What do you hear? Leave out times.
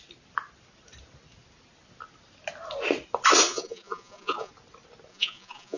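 Close-miked chewing and wet mouth sounds of a person eating pounded yam with okra soup and goat meat, with many small clicks and smacks.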